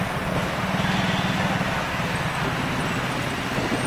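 Wind buffeting the microphone of a camera carried on a moving bicycle, a steady low, choppy rumble mixed with road noise.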